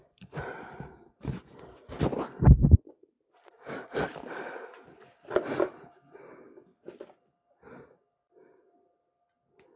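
Rustling, scraping and knocking of a phone's clip-on microphone being handled as its furry windshield is pulled off and the mount changed, with a heavy thump about two and a half seconds in and smaller clicks after it.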